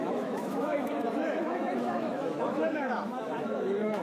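A crowd of men talking at once: overlapping chatter, with no one voice standing out.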